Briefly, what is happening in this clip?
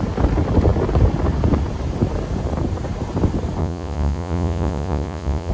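Wind buffeting the microphone: an uneven low rumble that surges and flutters in gusts.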